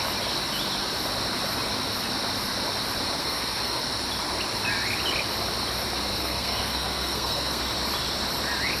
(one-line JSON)
{"title": "中路坑, 埔里鎮桃米里 - Bird calls", "date": "2015-06-11 05:57:00", "description": "Crowing sounds, Bird calls, Early morning, Stream\nZoom H2n MS+XY", "latitude": "23.94", "longitude": "120.92", "altitude": "485", "timezone": "Asia/Taipei"}